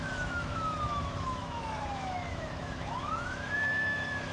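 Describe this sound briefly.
Emergency vehicle siren.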